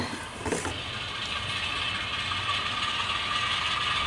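HO scale model train running on the layout track: a steady mechanical whir of the locomotive's motor and gear drive, building up in the first second and then holding even.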